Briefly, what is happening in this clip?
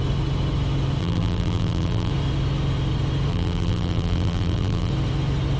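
Helicopter in flight: a steady, unchanging engine and rotor drone with a strong low hum and a fainter high whine above it.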